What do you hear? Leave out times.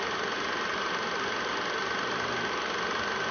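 Steady background hiss and hum with a thin, constant high whine; nothing starts, stops or changes.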